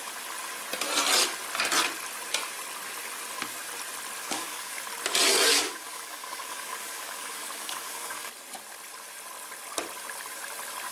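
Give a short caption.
Grated carrots for halwa simmering in their liquid in an aluminium pot, bubbling and hissing steadily, while a metal spoon stirs and knocks against the pan now and then.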